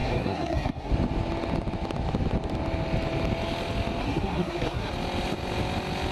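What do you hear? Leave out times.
Chevrolet Corvette C7 Grand Sport's 6.2-litre LT1 V8 heard from inside the cabin under hard acceleration on track. The engine note climbs, dips and climbs again, with a few short breaks where it drops out.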